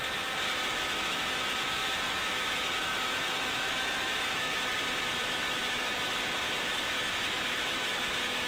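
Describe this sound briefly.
Single-cylinder model aircraft engine running hard in flight, heard very close and loud from just behind it, a steady buzzing note over wind rush.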